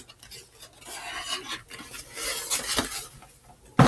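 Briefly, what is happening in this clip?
Model train boxes being handled.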